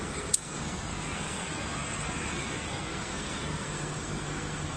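Steady background noise of a large exhibition hall, a low even hum and rumble, with a single sharp click about half a second in.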